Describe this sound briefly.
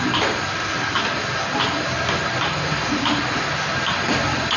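Single-bucket milking machine milking a cow.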